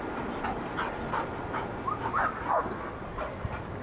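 A search dog whining: a string of about eight short whines, each falling in pitch, coming roughly two a second.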